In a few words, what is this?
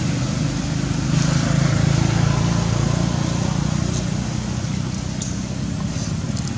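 vehicle engine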